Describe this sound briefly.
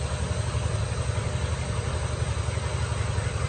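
Metal lathe running with a truck axle shaft and its welded flange spinning in the chuck: a steady low drone with a fast, even flutter.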